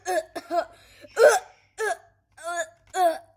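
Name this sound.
human voice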